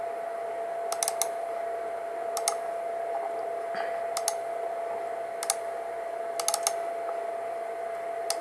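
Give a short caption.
Computer mouse clicking.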